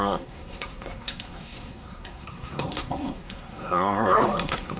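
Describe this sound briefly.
Keeshond puppy growling in about five short bouts while tugging on a rope toy.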